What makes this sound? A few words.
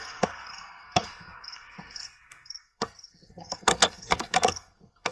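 car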